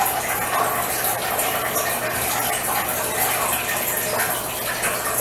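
Steady rushing, water-like noise with a faint low hum underneath.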